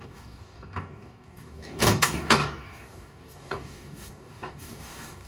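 Thumps and knocks from a padded chiropractic adjusting table as a patient rolls from face-down onto his back: a couple of louder knocks about one and a half seconds in, with lighter ones before and after.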